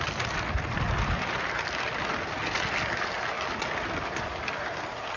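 Brick-built model train (a PRR Doodlebug motor car pulling a coach) running on plastic track: a steady motor whir and rolling noise, with occasional sharp clicks from the wheels and track.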